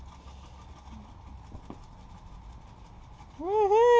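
Feeder crickets being shaken out of a cardboard can, heard as faint, fast, fine ticking over a low steady outdoor rumble. Near the end, a loud drawn-out call that rises and then falls cuts in.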